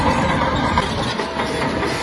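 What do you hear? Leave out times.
Crawler bulldozer at work: the diesel engine runs under load while the steel tracks clank.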